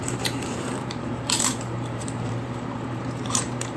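A person chewing a crunchy snack close to the microphone: a few crisp crunches, the loudest about one and a half seconds in.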